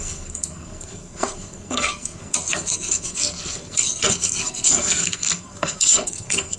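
Metal tongs clicking and scraping against a tawa griddle as a papad is pressed and turned while it roasts. The quick clicks and scrapes start about one and a half seconds in and keep coming, irregularly, until near the end.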